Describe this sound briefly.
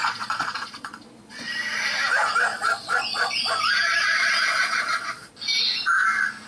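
Recorded farmyard animal sounds from a model-railway sound chip: hens squawking and a horse whinnying in short repeated calls.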